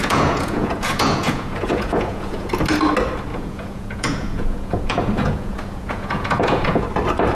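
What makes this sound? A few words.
ratchet wrench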